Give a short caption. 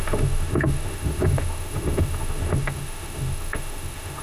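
Knocks and bumps on a plastic fishing kayak's hull as a landing net and gear are handled, with water lapping against the hull.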